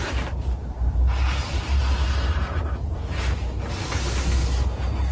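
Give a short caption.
Sharpie marker rubbing across tent fabric in strokes with short pauses as it traces around a cardboard template, with a steady low hum underneath.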